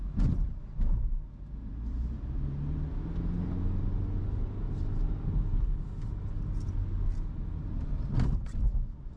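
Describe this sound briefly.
Kia Rio 1.2 MPI heard from inside the cabin on a bumpy road.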